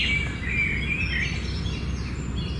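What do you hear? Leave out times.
Birds calling and chirping in the trees.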